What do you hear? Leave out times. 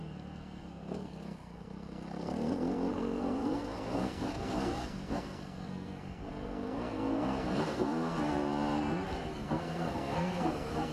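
Honda CRF250R's single-cylinder four-stroke engine revving up and down through the track, its pitch climbing and dropping as the throttle is worked and it shifts gears.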